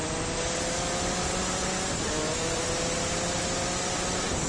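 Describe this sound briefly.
Superkart engine pulling hard at speed.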